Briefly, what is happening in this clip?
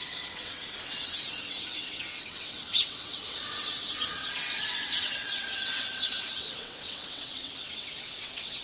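A mixed flock of backyard songbirds chirping and calling over one another in a dense, continuous chatter.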